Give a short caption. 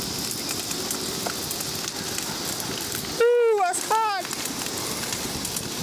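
Large bonfire of wood and furniture burning hard, a steady rushing crackle with many small pops.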